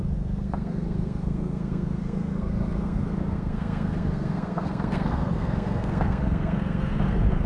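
An engine running steadily with a low drone, and a few faint ticks about halfway through.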